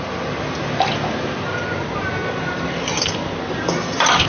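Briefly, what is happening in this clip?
Buttermilk poured into a pan of curry and stirred in with a wooden spatula.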